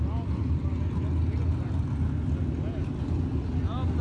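Dirt late model race cars' V8 engines running at low speed under a caution, a steady low rumble, with faint voices over it.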